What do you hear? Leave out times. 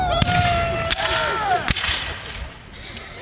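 Reenactment field cannon firing blank black-powder charges.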